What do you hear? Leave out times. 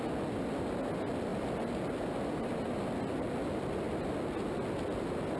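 Offshore go-fast powerboat running at speed: a loud, steady rush of wind and water with engine drone underneath.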